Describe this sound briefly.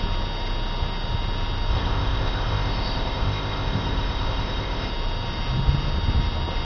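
Car driving slowly, a low steady rumble from the road and engine.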